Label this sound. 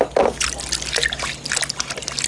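water splashing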